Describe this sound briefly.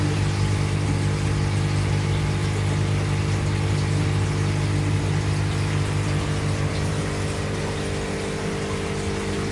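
Aquarium pump and filtration running: a steady electric hum over a wash of moving water.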